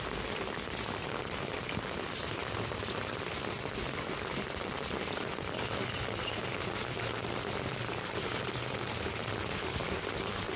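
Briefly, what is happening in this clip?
Heavy rain falling steadily, a constant hiss of drops on roofs, paths and plants.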